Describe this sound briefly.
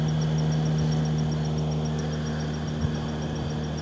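Steady hum of a distant engine running, holding a stack of even low tones with no change in speed.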